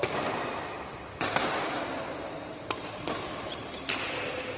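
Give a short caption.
Badminton rally.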